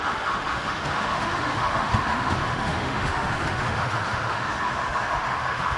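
Model train running on its track, heard from a camera riding on the train: a steady whirring rumble of wheels and motor with faint scattered clicks from the rails.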